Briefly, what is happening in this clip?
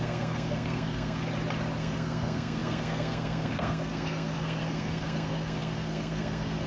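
Steady hum and water trickling from reef aquarium pumps and filtration.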